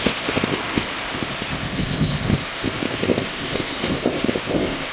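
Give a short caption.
Outdoor ambience: small birds chirping and twittering over faint soft rustling and handling noises.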